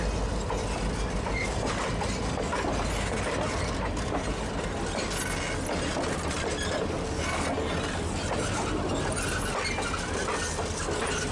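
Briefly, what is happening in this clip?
Passenger coaches of an excursion train rolling slowly past, their steel wheels clicking and knocking over the rail joints over a steady low rumble.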